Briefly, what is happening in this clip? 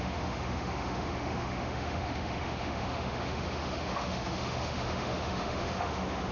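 Vintage Ferguson tractor engine running at a steady speed, with a dense rushing noise over it.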